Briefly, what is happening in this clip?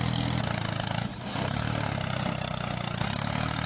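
Tractor engine running.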